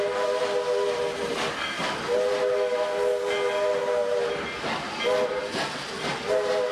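Steam locomotive's chime whistle sounding the grade-crossing signal: two long blasts, one short, then a long one beginning near the end, each a steady chord of several notes. Under it runs the steady hiss and noise of the moving train.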